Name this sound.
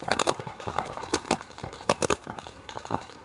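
paintball marker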